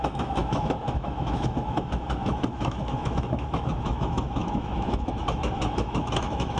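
Log flume lift-hill conveyor belt running under the boat as it carries it up the incline. A quick, irregular clatter of several clicks a second over a steady whine and a low rumble.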